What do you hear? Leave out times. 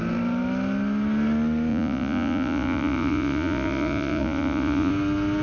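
A 2012 Triumph Daytona 675R's inline three-cylinder engine at race-track speed.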